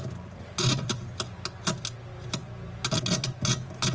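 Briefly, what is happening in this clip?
A coin rattling on the vibrating cone of a small loudspeaker driver that is playing a steady low hum. The coin clatters sharply in bursts.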